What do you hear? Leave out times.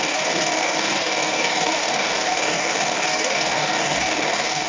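Singer 316G electric sewing machine running steadily, its motor whirring as the needle stitches a decorative pattern.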